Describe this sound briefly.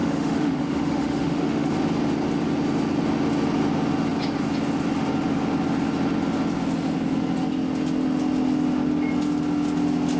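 Scania L94UB CNG city bus engine and drivetrain running steadily under way, with road noise, heard from inside the passenger cabin.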